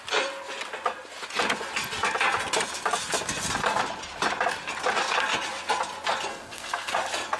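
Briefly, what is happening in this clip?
Irregular clattering, knocking and clinking from a loaded wooden handcart being moved over a rough dirt trail.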